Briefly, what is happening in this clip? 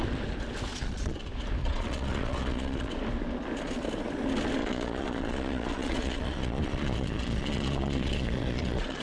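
Mountain bike rolling fast down a dirt singletrack, heard on a GoPro: wind rushing over the microphone with tyre noise and bike rattle over the trail surface.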